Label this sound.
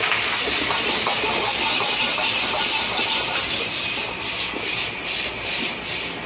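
wok frying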